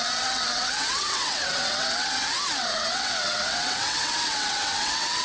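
FPV quadcopter's brushless motors and propellers whining loudly, heard from the onboard camera. The whine's pitch rises and falls several times as the throttle changes.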